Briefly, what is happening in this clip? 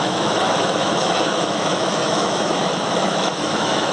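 Large turbine helicopter running steadily overhead while carrying an underslung container, a continuous loud engine-and-rotor noise that holds unchanged.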